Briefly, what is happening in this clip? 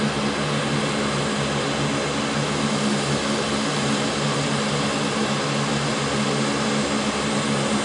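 Four turboprop engines of a Lockheed Martin C-130J Super Hercules running as it taxis.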